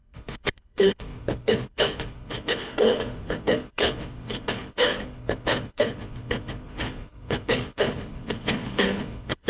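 Dry rice and dal grains poured from small bowls into a larger bowl, pattering and clicking irregularly as they land. A bowl rim knocks now and then.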